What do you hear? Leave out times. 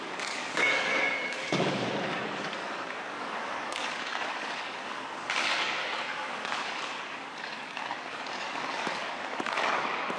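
Ice hockey goalie's skate blades scraping and carving the ice in repeated pushes and stops, about four hissing swells, mixed with the thud of leg pads dropping onto the ice.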